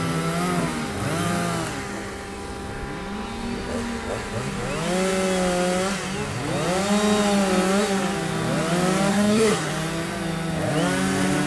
Stadtpark, Vienna, Austria - Chainsaw Competition, Vienna
Chainsawing competition in Vienna.
Soundman OKMII binaural microphones with Edirol R09
Bezirk Wien, Wien, Österreich, 10 September 2006, 11:50